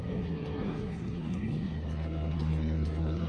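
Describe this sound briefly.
A steady low motor drone whose tones drift slowly in pitch, with several sharp clicks over it, typical of Amazon parrots cracking pistachio shells in their beaks.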